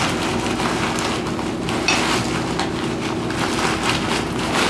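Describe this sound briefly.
Ritz crackers being crushed by hand inside a plastic zip bag: a steady crinkling, crunching rustle, with a couple of sharp clicks.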